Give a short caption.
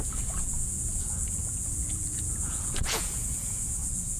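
Steady high-pitched buzz of insects over low wind noise, broken by a few sharp knocks.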